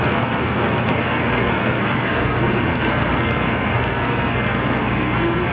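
Loud, steady static-like hiss with a low hum under it, even throughout and dull in tone.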